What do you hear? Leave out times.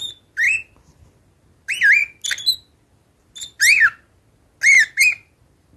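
Bourke's parakeet calling: about eight short, sweet whistled chirps, several bending up and down in pitch, some coming in quick pairs, with short pauses between.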